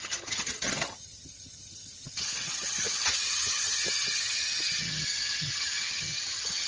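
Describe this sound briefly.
Battery-powered Thomas & Friends toy engines running on plastic track.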